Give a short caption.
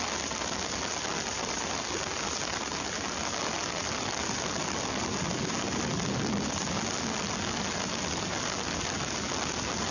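Torrential rain pouring down in a dense, steady hiss.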